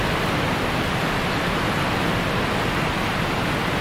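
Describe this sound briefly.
Steady rushing of falling water from a waterfall, slowly getting quieter.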